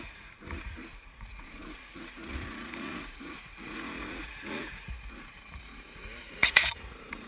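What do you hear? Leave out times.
Husqvarna WRE125 two-stroke enduro engine revving up and down over and over while the bike is ridden along a trail, with wind buffeting the helmet microphone.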